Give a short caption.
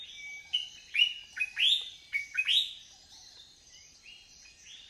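Birds chirping.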